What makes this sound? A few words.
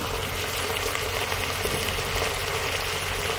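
frying food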